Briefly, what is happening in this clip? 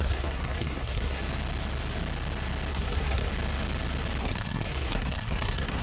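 Helicopter in flight heard from inside the cabin: a steady, loud low rotor rumble under a wash of noise.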